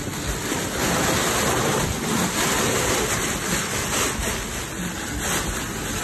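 Thin plastic bag crinkling as shredded cardboard and paper is tipped out of it into a plastic bin, the dry shreds sliding and falling in; loudest about one and a half seconds in.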